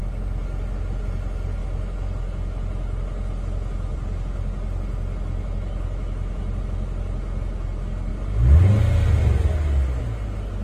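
2003 Mercedes-Benz SL500's 5.0-litre V8 idling with a steady low rumble from the exhaust. About eight and a half seconds in it is revved once, the pitch rising and then falling back to idle.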